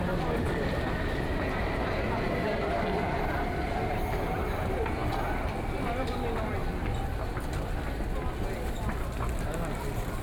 Starting from MRT station platform, Went outside the station
Binaural recordings, Sony PCM D100 + Soundman OKM II